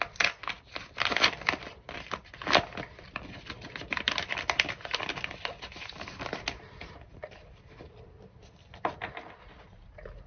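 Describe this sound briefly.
A sealed plastic amenity packet being handled, torn open and crumpled, with irregular rustling and sharp crackles.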